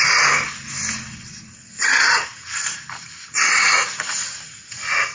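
A man's heavy, labored breathing, about four loud breaths roughly a second and a half apart, the sound of someone short of breath. It is played back through a phone's speaker.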